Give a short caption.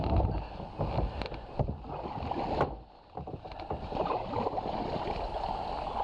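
Paddles of a two-person canoe stroking and dipping through shallow river water, with sharp knocks every so often.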